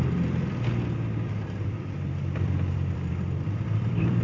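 Car engine running steadily while the car is driven, heard from inside the cabin.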